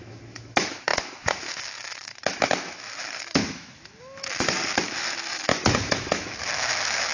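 Aerial fireworks bursting overhead: a series of sharp bangs, several close together, with a dense steady hiss filling the second half.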